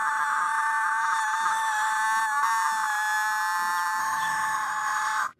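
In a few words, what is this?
scream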